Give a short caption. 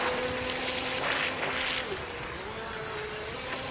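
Brushless electric motor of a Turbo Vee II RC speedboat running at speed while it circles.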